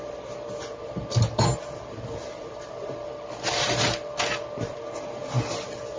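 Handling noise from a power bank's circuit board and plastic frame being turned over in the hand: one sharp click a little under one and a half seconds in, then a brief rustle and a few light taps.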